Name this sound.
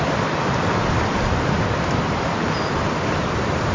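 outdoor ambience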